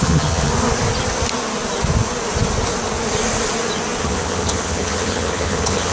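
Honey bees buzzing steadily around the opened combs of a wild colony being hived, with a few faint clicks from handling the comb and rubber band.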